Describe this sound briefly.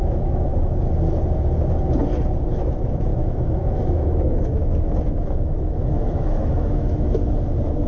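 Mercedes-Benz O405NÜ bus engine running with a steady low rumble.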